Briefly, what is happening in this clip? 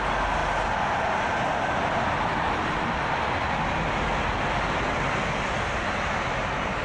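Steady roar of an Airbus A330-300's Rolls-Royce Trent 700 jet engines as the airliner approaches and lands, swelling and easing slowly.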